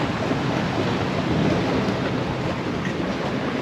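Steady rush of sea water and wind around a sailing yacht under way in open ocean.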